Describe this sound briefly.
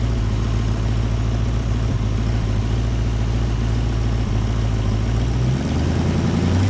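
Ford 289 small-block V8 idling.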